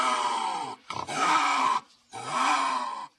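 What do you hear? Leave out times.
Lynx calling.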